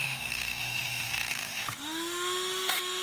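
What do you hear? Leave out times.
Dremel rotary tool's small motor whining as its bit cuts into the boat's fiberglass deck; the pitch sags and wavers as the bit is pressed in and loaded.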